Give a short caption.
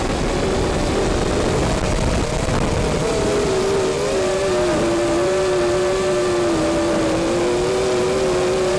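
Quadcopter's electric motors and propellers whining steadily, heard from the camera on board, with wind rushing over the microphone.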